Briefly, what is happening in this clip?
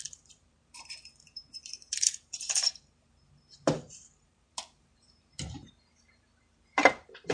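A string of short clinks, knocks and rattles from hand coffee preparation: a paper filter being fitted, whole coffee beans scooped with a steel measuring scoop into the metal bowl of a blade grinder, and ground coffee scraped out with a wooden stick.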